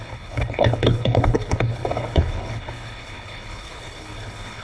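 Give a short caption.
Steady hum of traffic at an intersection.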